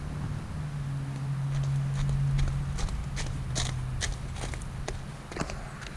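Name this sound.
footsteps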